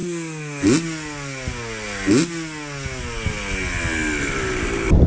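A motorcycle engine being blipped three times: each rev jumps up sharply, then the pitch falls slowly as the revs drop back. Near the end it cuts suddenly to a loud low rumble.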